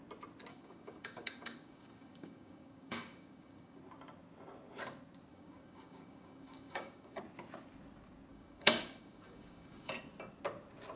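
Metal clicks and clinks from stainless-steel parts of a Grundfos SQF pump motor being fitted by hand and with a wrench in a bench vise. The clicks are scattered and irregular, with one louder clink about eight and a half seconds in.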